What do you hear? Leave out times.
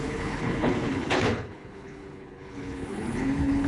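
Bucher side-loader garbage truck running at the kerb as its hydraulic arm handles a wheelie bin. The hydraulic whine rises and falls in pitch as the arm moves.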